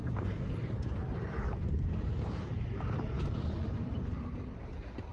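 Steady low outdoor rumble with a few faint short knocks.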